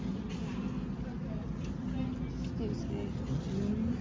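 Steady low rumble of store background noise picked up by a handheld phone while walking, with faint voices and a few light clicks near the end.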